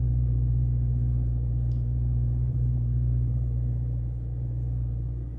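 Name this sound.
hum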